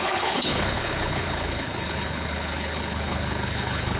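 Car engine starting with a loud burst and a sharp click in the first second, then settling into a steady idle with an even low pulsing.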